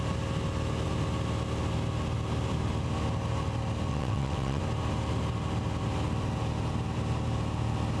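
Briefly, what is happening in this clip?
Cessna 182 single-engine piston airplane heard from inside the cabin in flight: the engine and propeller make a loud, steady drone.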